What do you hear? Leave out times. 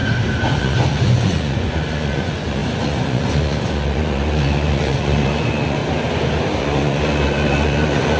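Passenger train running into a station alongside the platform.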